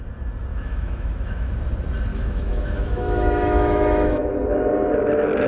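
Train rumbling low and steady while its horn sounds: a chord of held tones comes in about halfway through and grows louder.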